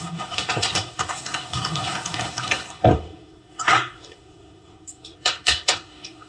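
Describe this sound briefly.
Fork beating batter in a stainless steel bowl.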